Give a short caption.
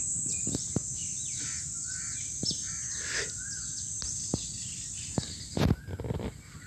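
Birds calling, with crow-like caws among them, over a steady high-pitched insect drone.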